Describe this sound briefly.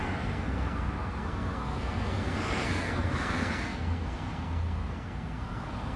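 Road traffic on a busy street.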